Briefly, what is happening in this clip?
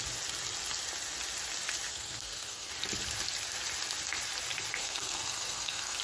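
Sliced onions sizzling in hot oil with whole spices, a steady crackling hiss dotted with small pops. They are stirred with a wooden spatula.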